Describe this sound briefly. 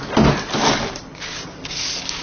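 Sheets of scrapbook paper being handled on a cutting mat.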